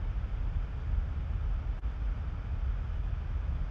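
Steady low rumble with a faint even hiss and no events: background noise picked up by a video-call microphone in a pause between voices.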